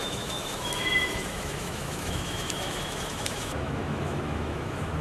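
Chicken curry sizzling and crackling in a metal kadai on the stove, cutting off abruptly about three and a half seconds in. A low steady hum follows.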